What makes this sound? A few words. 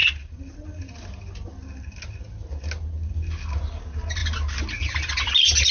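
budgie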